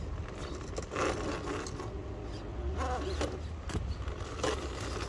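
Traxxas TRX-4 scale RC crawler working over rocks: short bursts of its electric motor and gears whirring, with tyres and chassis scraping and clicking on stone, and a sharp knock about four and a half seconds in.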